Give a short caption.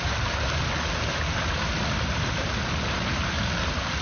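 Water running and splashing steadily in an outdoor fountain's basin while the fountain is refilled and its pump set going, with a low steady hum underneath.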